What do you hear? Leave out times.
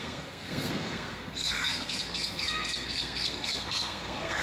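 Birds calling.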